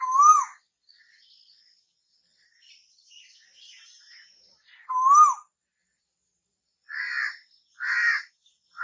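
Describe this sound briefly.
Asian koel calling.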